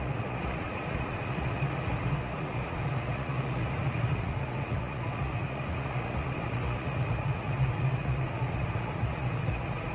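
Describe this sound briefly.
Steady drone of a ship's machinery.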